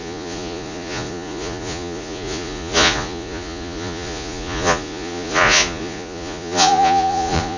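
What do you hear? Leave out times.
Dishes and utensils being handled at a kitchen sink: scattered clinks and knocks.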